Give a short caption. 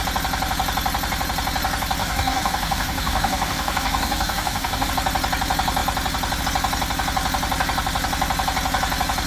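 Diesel engine of an HF260D hydraulic water-well drilling rig running steadily at a constant speed, with an even pulsing beat. It drives the rig's hydraulics and its integrated centrifugal mud pump.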